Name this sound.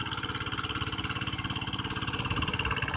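tractor engine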